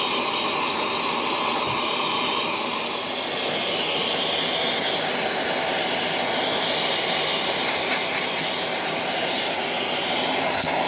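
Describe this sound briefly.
Vacuum cleaner running steadily through its hose, the nozzle held against car dashboard and door-panel trim to suck up dust brushed into it. The whoosh shifts in tone now and then as the nozzle moves over the surfaces.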